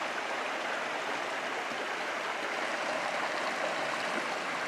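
Small rocky mountain brook running over stones: a steady, even rush of water.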